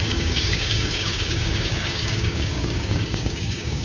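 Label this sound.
running water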